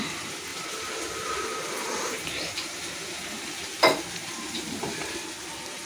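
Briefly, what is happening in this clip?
Chicken frying in a pan with a faint, steady sizzle.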